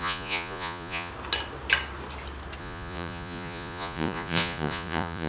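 Spoon and chopsticks clinking and tapping against bowls and dishes during a meal: about a dozen light, irregular clicks, some with a short ring.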